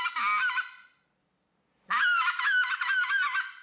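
RedBone 2021 convertible acrylic duck call in its double-reed setup, blown in two runs of quick, choppy notes: the first run trails off about a second in, and a second run starts about two seconds in and lasts a second and a half.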